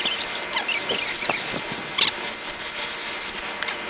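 Water from a garden hose spraying onto a dog's wet coat and the cobblestones during the rinse of a shampoo bath, a steady hiss that drops off near the end. A few short high chirps sound over it.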